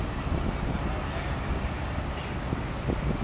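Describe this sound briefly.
Heavy diesel engines running steadily as a crawler crane holds a steel barge section over a lowboy trailer.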